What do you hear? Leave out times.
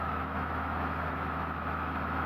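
Hydraulic excavator's diesel engine running steadily at close range.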